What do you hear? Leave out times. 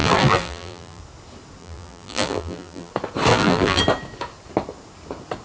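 A cat tearing around in play.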